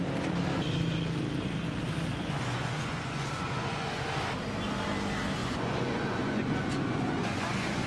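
Steady road traffic noise with a low engine hum, with people's voices mixed in.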